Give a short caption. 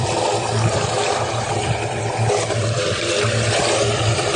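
Floodwater pouring steadily into a curbside storm-drain inlet as it is cleared of debris by hand. A steady low hum runs underneath.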